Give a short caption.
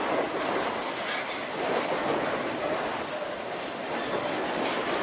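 Freight wagons of a container train rolling past: a steady rumble and clatter of steel wheels over the rail joints.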